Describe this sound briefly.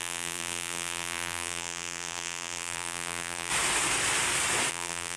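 Steady rain falling outdoors, an even hiss with no distinct drops.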